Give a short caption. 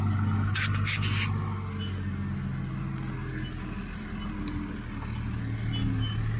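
Old red farm tractor's engine running steadily with a low drone while towing a grain auger.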